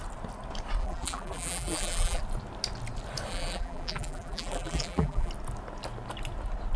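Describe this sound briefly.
Close-miked eating sounds: chewing and biting pork and rice, with scattered sharp clicks and short rustles as the food is handled.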